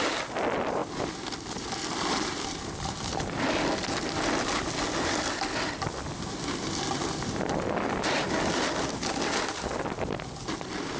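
Wind rushing and buffeting over the camera's microphone while the skier carrying it moves down the slope, rising and falling unevenly.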